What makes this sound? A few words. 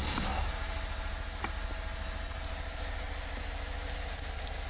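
diesel generator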